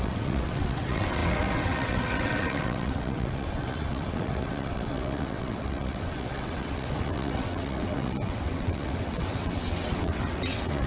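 Freight train of multi-level autorack cars rolling past close by: a steady rumble of steel wheels on rail, with a high wheel squeal for a couple of seconds near the start.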